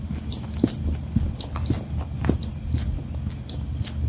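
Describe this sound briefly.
Footsteps of a hiker walking on a trail: faint, irregular crunches and clicks over a low rumble.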